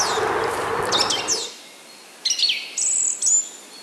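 Small songbirds chirping and singing in short, quickly falling high notes, repeated several times. For the first second and a half a steady rustling noise lies under them and then cuts off suddenly.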